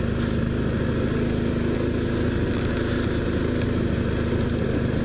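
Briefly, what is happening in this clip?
Suzuki V-Strom 650's V-twin engine running steadily at low speed as the motorcycle rolls along, heard from on the bike.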